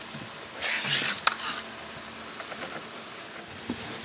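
Rustling and scraping of car carpet being handled and pressed into place, in a short burst about a second in, with a couple of light clicks.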